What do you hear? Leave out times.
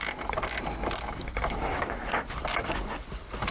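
Irregular metallic clicks, knocks and jingling from hand tools and loose bolts being handled during work on an old semi truck.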